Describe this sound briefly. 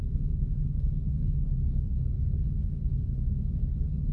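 A steady low rumble or hum, with a few faint sharp clicks.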